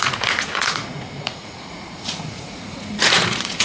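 Plastic instant-ramyeon packet crinkling as it is handled and opened over a griddle of boiling water, in loud bursts during the first second and again about three seconds in. A faint steady hiss of the boiling water lies between the bursts.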